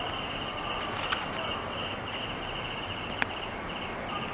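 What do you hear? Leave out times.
Outdoor ambience: a steady, evenly pulsing insect chirr.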